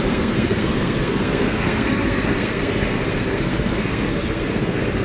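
A Polregio electric multiple unit running into the station on the far track: a steady rumble and hiss of wheels and running gear.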